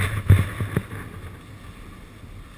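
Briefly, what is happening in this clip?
Skis sliding over packed snow on a downhill run, with wind on the microphone.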